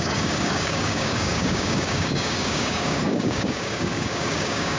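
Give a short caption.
A Ford 7.3L V8 diesel engine running steadily, with a faint steady whine over the engine noise.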